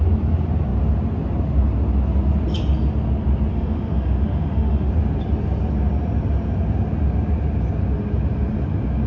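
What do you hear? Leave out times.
MTR Changchun-built C-Stock electric multiple unit train running into an underground station platform behind platform screen doors: a steady low rumble of wheels and running gear.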